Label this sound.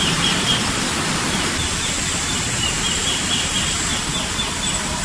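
stream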